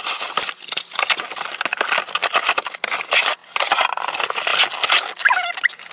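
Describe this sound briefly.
Hands unboxing a toy playset: cardboard packaging and plastic bags crinkling and tearing, with plastic pieces clicking and knocking as they are pulled out and set down.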